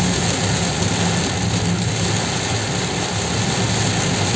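Car in motion in heavy rain, heard from inside the cabin: a steady low drone of engine and tyres on the wet road, under an even wash of rain on the roof and windscreen.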